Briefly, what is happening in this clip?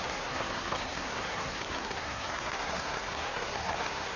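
Steady rain falling on an umbrella canopy: an even hiss of many drops, with single drop hits standing out here and there.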